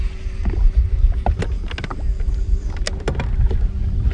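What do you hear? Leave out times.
Wind rumbling on the microphone and water lapping on a bass boat's hull.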